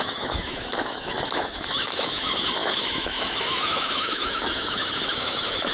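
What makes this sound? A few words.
RC truck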